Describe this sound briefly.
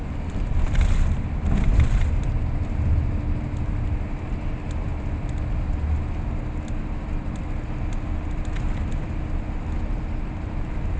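Steady low road and engine rumble of a moving vehicle, heard from inside it as it drives along.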